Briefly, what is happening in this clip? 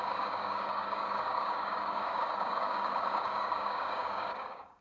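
Mini metal lathe running at a steady speed, a motor-and-gear hum.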